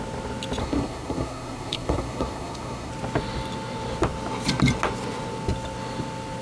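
Small irregular clicks and taps of a soldering iron tip and solder wire against the leads and pads of a small circuit board while two transistors are soldered in, the loudest few a little under five seconds in. A faint steady electrical tone sits underneath.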